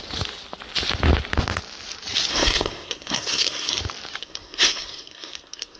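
Footsteps crunching through dry eucalyptus leaf litter, loose bark and sticks, with irregular crackles and snaps of twigs underfoot that thin out near the end.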